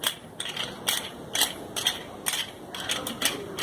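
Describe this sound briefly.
Plastic bench clamp stand for a rotary tool's flexible shaft being handled and fitted together with its metal hanger rod: a long run of quick, irregular clicks and rattles of plastic and metal parts.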